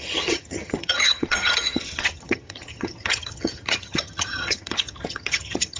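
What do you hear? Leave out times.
Close-miked chewing and crunching of a chicken and tofu dish, with many small wet mouth clicks and a few louder bites.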